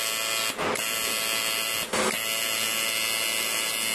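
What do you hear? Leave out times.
Weiro SuperTIG 315EX inverter TIG welder running under test in AC mode, giving a steady electric buzz.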